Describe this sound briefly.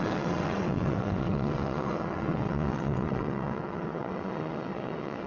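A road vehicle passing close by.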